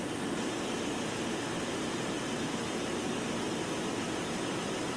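Steady, loud running noise of refrigeration machinery: neighbouring compressors and a condenser fan in a compressor room, an even low-pitched rush and hum with no change.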